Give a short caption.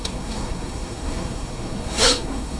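Footsteps and soft knocks of a person walking across a stage floor in a small room.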